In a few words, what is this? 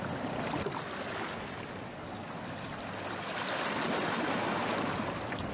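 river rapids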